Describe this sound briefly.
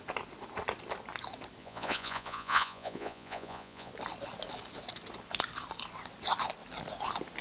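A person crunching and chewing cola space candy, with a dense, irregular run of crisp cracks and bites.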